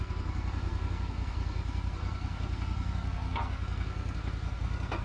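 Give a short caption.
Honda gasoline engine of a Big Red Special Edition portable band sawmill running steadily, with a few light knocks and clatter scattered through it.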